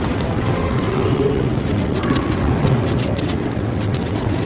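A MoYu AoShi WRM 6x6 plastic speedcube being turned rapidly during a solve, making a quick, irregular run of clicks and clacks.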